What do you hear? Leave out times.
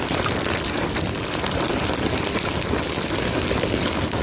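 Log fire burning in a fireplace: a steady rush of flames with frequent small crackles.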